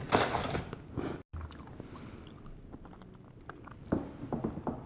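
Close-miked chewing and mouth sounds of a person eating, loudest in the first second. After a brief dropout come quieter, scattered soft smacks.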